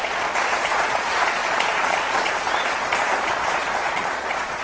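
Audience applauding, a steady round of clapping that begins to die down near the end.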